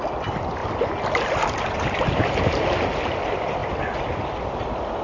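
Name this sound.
water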